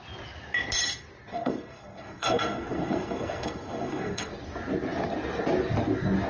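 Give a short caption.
A metal spoon clinking and scraping against a ceramic plate as spices and herbs are tipped into a steel saucepan.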